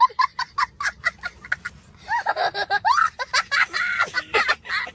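A young child laughing hard. It opens with a rapid run of short, high giggles, then about two seconds in turns to longer squealing laughs that rise and fall in pitch.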